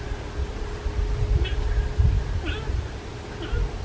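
Fallow deer buck in rut giving low, irregular groans.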